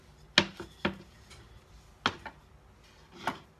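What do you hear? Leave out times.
Wooden rolling pin and hands working bakpia dough on a plastic cutting board: faint rolling, with about a dozen scattered light knocks and taps.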